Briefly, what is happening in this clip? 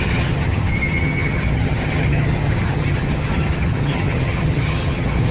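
Freight cars of a CSX train, boxcars and tank cars, rolling past on steel rails: a steady low rumble of wheels and trucks.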